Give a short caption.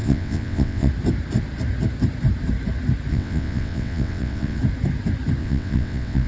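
Ballpoint pen hatching on textured watercolour paper.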